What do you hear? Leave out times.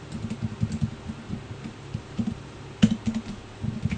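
Typing on a computer keyboard in quick, irregular runs of keystrokes, with a few louder single key presses in between.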